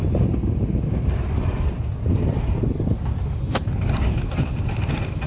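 Steady engine and road rumble heard inside the cabin of a moving car, with one brief sharp click about three and a half seconds in.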